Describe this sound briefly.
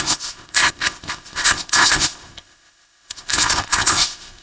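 Fountain pen nib scratching across paper in quick, short strokes as cursive handwriting is written.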